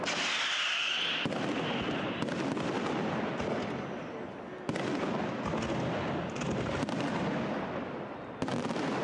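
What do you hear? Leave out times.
Aerial firework shells bursting in a dense barrage.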